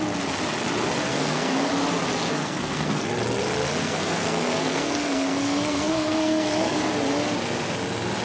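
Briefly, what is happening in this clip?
Several full-size demolition derby cars revving hard at once, their engine pitches rising and falling as they accelerate, reverse and ram each other. The odd crunch of a collision cuts through now and then.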